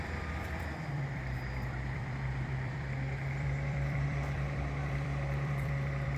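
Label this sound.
engine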